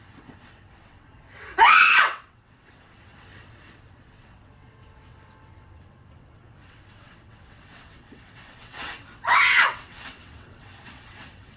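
A woman shrieks in excitement at her gifts, two short high-pitched screams that rise and fall, about one and a half seconds in and again near the end.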